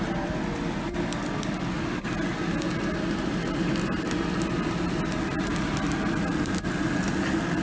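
An egg frying in oil in a nonstick frying pan: a steady sizzle with many small scattered pops and crackles.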